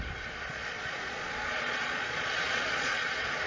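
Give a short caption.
Riding in a coach behind a steam tank engine: steady rail clatter and running noise.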